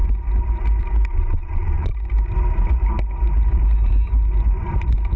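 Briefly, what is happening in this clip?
Wind buffeting on an action camera's microphone during a fast mountain-bike descent on a dirt trail, a steady loud low rumble, with the bike's rattle and small knocks over the bumps throughout.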